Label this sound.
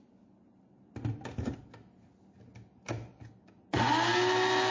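blender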